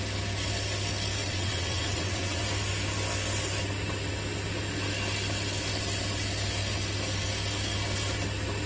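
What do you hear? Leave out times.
Draper WTL330A mini wood lathe running with a steady motor hum while a hand-held gouge cuts a spinning spindle of cherry plum, a continuous scraping of tool on wood.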